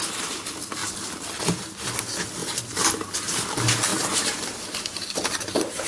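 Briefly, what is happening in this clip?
A ferret scrambling and burrowing through polystyrene packing peanuts in a cardboard box: a dense run of rustling and crackling.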